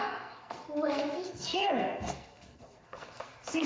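Short bursts of indistinct speech, with a quiet gap of about a second and a half in the middle and speech starting again near the end.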